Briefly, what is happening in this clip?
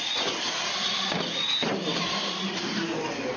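Two radio-controlled monster trucks launching off the line in a straight-line drag.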